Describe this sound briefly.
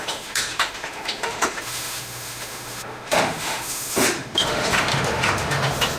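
Kitchen clatter at a food stall: metal utensils and dishes knocking and clinking many times.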